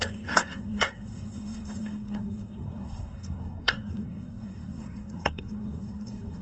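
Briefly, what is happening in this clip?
Irregular metallic clinks and clicks of a wrench on a new rear (downstream) oxygen sensor as it is threaded and tightened into the exhaust pipe, over a steady low hum.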